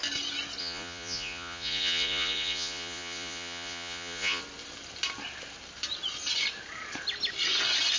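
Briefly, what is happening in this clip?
A perforated metal spatula scraping and knocking against an iron kadai as vegetables are stirred and fried, with irregular sharp clinks over a soft frying sizzle. Birds chirp in short rapid trills several times.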